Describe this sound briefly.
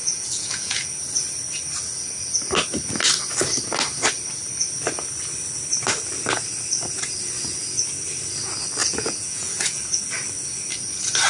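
Paper crinkling and rustling as gloved hands handle a paper warranty card and unfold a folded instruction manual. The crackles come in short clusters.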